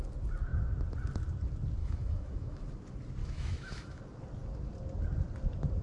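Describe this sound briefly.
Slow, careful footsteps crunching through dry leaf litter. Wind rumbles on the microphone in two stretches.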